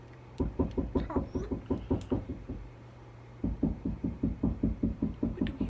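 Rapid knocking taps on a hard surface, in two runs of about two seconds each, roughly ten taps a second, with a short pause between them.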